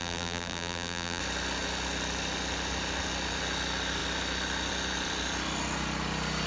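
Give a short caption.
Motor-driven power equipment running steadily at the job site: a constant high whine over a low drone.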